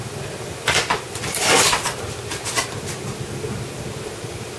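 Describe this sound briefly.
Small cardstock art cards being handled and swapped in the hand: a few brief rustles and scrapes of card.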